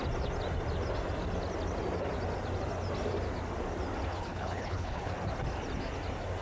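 KiHa 189 series diesel limited-express train heard faintly in the distance as it runs away, a low steady rumble, with short high chirps over it.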